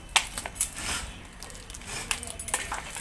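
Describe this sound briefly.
A hand kneading a soft mash of banana, coconut and batasha in a brass plate: fingers squishing and scraping on the metal.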